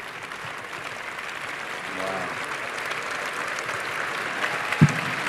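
Audience applauding, the clapping slowly swelling. There is a single low thump about four and a half seconds in.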